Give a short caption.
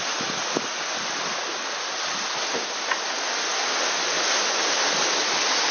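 Water rushing and hissing along the hulls and churning in the wake of a sailing catamaran moving fast under sail, with wind buffeting the microphone.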